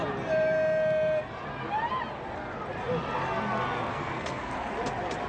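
Stadium crowd chatter with nearby voices talking, and one steady horn blast lasting about a second near the start.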